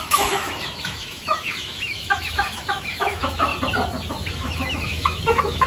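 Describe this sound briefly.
A flock of Kadaknath and Aseel country chickens clucking, many short overlapping calls without pause.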